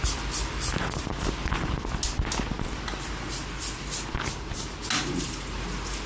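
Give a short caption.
Irregular clicks, taps and scrapes of a hand tool and hands working on a window air conditioner's sheet-metal chassis.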